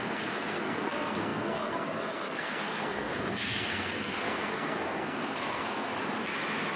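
Ice hockey game noise in a rink: a steady wash of skates scraping the ice and crowd noise, with brief shouts and stick clacks.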